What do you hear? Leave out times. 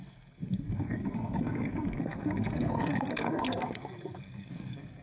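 Scuba diver breathing through a regulator underwater: a short hiss on each inhale.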